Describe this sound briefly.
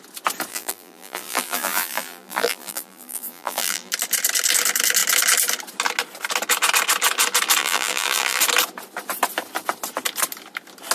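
Small metal hand tools and parts being handled: scattered clinks and clicks.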